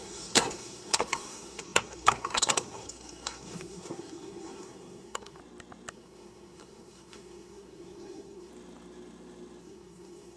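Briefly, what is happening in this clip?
Aquarium filter running with a steady hum, its impeller audibly spinning, a noise the owner says it should not make and blames on something going wrong with the impeller.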